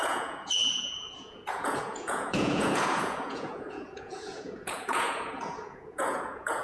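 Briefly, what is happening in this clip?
Table tennis ball clicking off paddles and bouncing on the table in a short rally: about eight sharp pings at uneven intervals.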